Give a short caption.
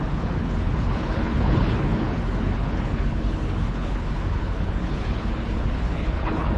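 City street traffic: a steady low engine hum underneath, with vehicles passing now and then.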